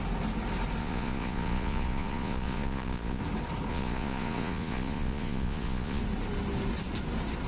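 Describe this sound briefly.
Tractor diesel engine running steadily.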